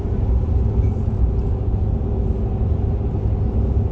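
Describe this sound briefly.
Steady road noise inside a car's cabin as it drives along a paved highway: a constant low rumble of tyres and engine with a faint even hum.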